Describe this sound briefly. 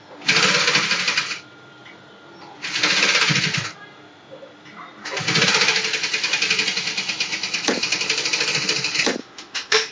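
Industrial sewing machine stitching fabric in three runs.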